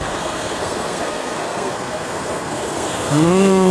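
Steady sea surf and wind on the shore. Near the end a man, chewing, gives a short pleased "mmm" that rises, holds and drops, lasting under a second.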